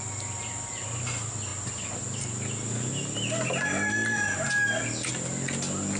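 A rooster crowing once, about three and a half seconds in, a call of about a second and a half ending on a held note.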